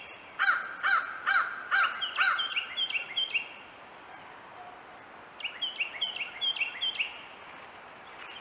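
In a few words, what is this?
bird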